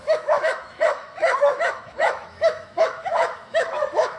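German Shepherd Dog barking rapidly and repeatedly, two to three sharp, yelping barks a second: the excited barking of a young dog being worked up by a helper in bite training.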